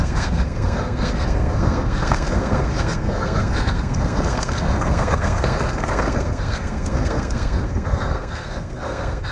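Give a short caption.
Wind buffeting an action camera's microphone on a fast mountain-bike descent, with the bike clattering and rattling over rough ground.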